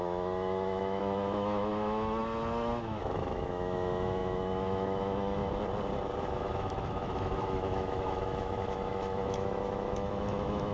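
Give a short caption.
Two-stroke 50cc engine of a Derbi Senda Xtreme supermoto with a Voca Rookie expansion-chamber exhaust, ridden under throttle. The revs hold fairly steady, with short breaks at gear changes.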